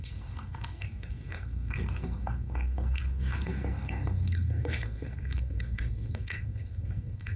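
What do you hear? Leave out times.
Close-miked chewing with wet mouth sounds: a steady stream of small moist clicks and smacks as a soft bite of food is worked in the mouth.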